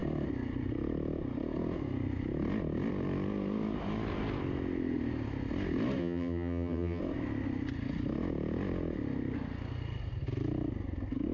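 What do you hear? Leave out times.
Yamaha dirt bike engine revving up and down continuously as it is ridden fast through tight woods, heard close up from an onboard camera, with a few short knocks as the bike hits bumps.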